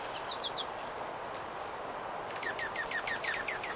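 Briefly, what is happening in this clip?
Small songbirds calling: many short, high chips scattered throughout, with brief runs of quick twittering notes here and there, over a steady background hiss.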